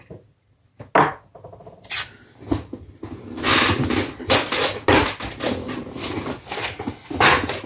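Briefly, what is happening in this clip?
A metal padlock set down on a hard tabletop with a few sharp clicks.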